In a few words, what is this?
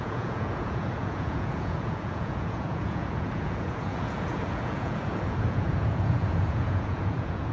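road traffic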